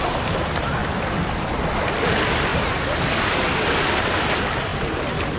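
Beach ambience: a steady wash of Black Sea surf with faint distant voices of people on the beach.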